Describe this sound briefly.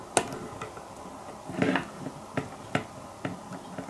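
Plastic K'nex rods and connectors clicking and snapping together under the fingers as pieces are fitted.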